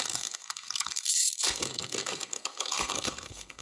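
Foil wrapper of a Pokémon Brilliant Stars booster pack being torn open and crinkled by hand, the loudest tear about a second in, the crackling dying down near the end.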